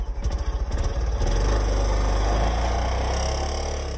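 Yamaha R15M's single-cylinder engine revving hard while the rear tyre spins on dusty ground in a burnout with traction control switched off. The engine climbs about a second in, is held high for about two seconds, then drops away near the end.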